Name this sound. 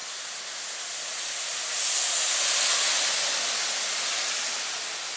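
traffic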